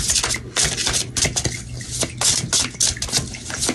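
A deck of tarot cards being shuffled by hand, overhand from one hand into the other: an irregular run of light card flicks and slaps, about four a second.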